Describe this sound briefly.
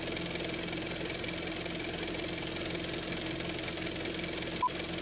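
Steady mechanical whir of a film projector running.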